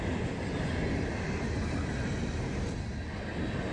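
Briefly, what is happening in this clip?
New CM44AH locomotive 7209 sounding its horn in three blasts.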